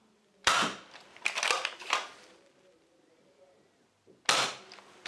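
NERF Commander Elite 2.0 pump-action foam-dart blaster firing twice, about four seconds apart. Each shot is a sharp snap followed by a couple of quick clacks.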